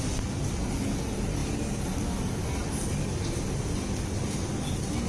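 Steady low background rumble of shop ambience, with a single sharp click about half a second in.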